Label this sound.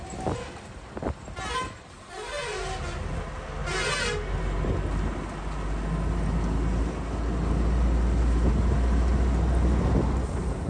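truck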